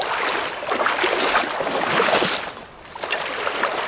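Shallow river current rushing and splashing close to the microphone, swelling and easing, with a brief lull about three seconds in.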